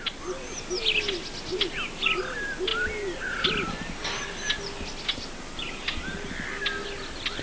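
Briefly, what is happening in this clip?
Several wild birds singing and calling together: many quick chirps and warbled phrases, with a lower call repeating underneath.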